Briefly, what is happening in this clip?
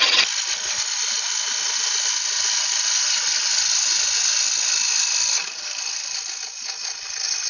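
A ring-cutting blade scraping steadily into a board blank spinning on a wood lathe, a steady hissy cutting noise.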